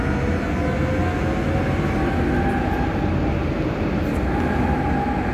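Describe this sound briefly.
A Duewag B80D light-rail car running, heard from on board.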